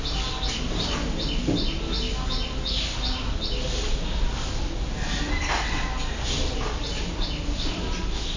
Soundscapes > Nature
Morning Ambience, Pai, Thailand (March 9, 2019)
Morning soundscape in Pai, Thailand, recorded on March 9, 2019. Features birdsong, gentle breeze and the peaceful early hours of the day.
Thailand, birdsong